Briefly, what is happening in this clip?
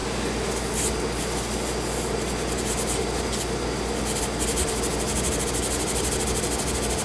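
Steel wool scrubbing the carbon-steel slide of a Kel-Tec P3AT pistol to remove powdery surface rust.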